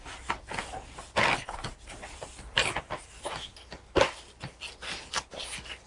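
Gloved hands mixing and squeezing soft tortilla dough in a plastic bowl: faint, irregular squishing and rustling with a few light knocks.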